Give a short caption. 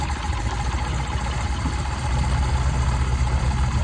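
SeaRey LSX amphibious light aircraft's pusher engine and propeller running on the ground.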